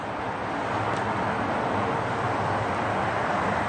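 Steady rain falling outdoors, an even hiss of noise, with a low steady rumble underneath.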